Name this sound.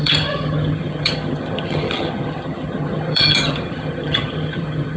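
spoon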